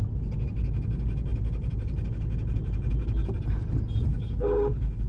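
Steady low rumble of car engine and road noise heard inside the car's cabin in slow traffic. A faint high-pitched vehicle horn sounds about three and a half seconds in, then a louder short horn toot just under a second later.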